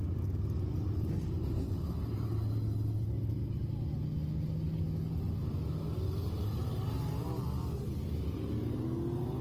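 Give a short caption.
Open-wheel dirt modified race cars running hot laps on a dirt oval. Their V8 engines are loud and continuous, rising and falling in pitch as they accelerate down the straights and back off into the turns.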